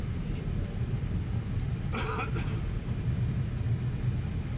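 Steady low rumble inside an Airbus A320 cockpit as the airliner rolls down the runway after touchdown. A short, higher, hissy burst comes about two seconds in.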